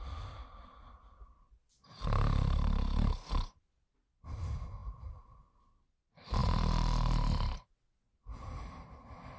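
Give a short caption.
A person snoring in a slow rhythm.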